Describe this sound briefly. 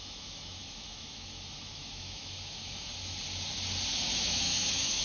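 Diesel engines of a Bayerische Oberlandbahn Integral diesel multiple unit running as the train starts to pull out.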